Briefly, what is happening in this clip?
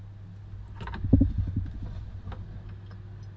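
Hands rustling and bumping among cables and fittings beside a leisure battery.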